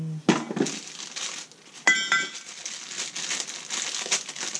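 Cardboard box of a new wheel bearing being torn open, then the plastic bag around the bearing crinkling as it is unwrapped, with sharp clicks and crackles throughout. A short low hum comes right at the start.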